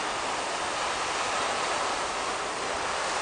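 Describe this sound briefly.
Steady, even hiss with no distinct events, like rushing air or background noise.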